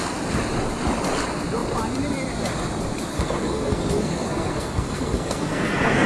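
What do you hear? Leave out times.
Water rushing down a small rock cascade into a pool.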